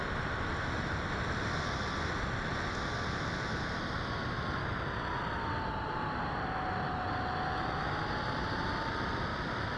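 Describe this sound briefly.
Stock electric motor and propeller of a Bixler 2 RC glider, heard through an onboard camera as a steady whine over rushing air.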